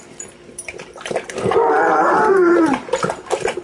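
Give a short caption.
Dogs whining and growling in a squabble over a cow hoof chew.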